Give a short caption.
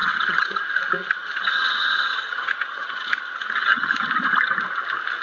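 Underwater sound of a scuba diver breathing through a regulator.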